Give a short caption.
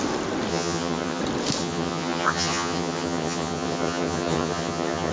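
Shallow river water flowing steadily, with a few sharp clicks and a couple of low knocks early on.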